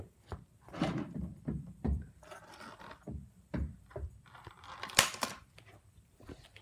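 Scattered rustles and knocks of movement and handling near the microphone, with one sharp, loud knock about five seconds in.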